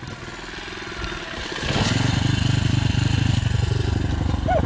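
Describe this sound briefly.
MRF 140 RC pit bike engine running at low revs.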